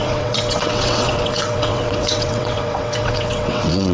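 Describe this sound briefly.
Close-up eating sounds: wet chewing and mouth smacking over braised kimchi and pork back ribs, with small chopstick clicks.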